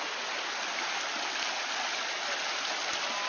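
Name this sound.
stream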